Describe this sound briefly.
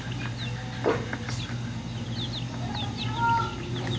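Young chickens peeping almost continuously in short high calls.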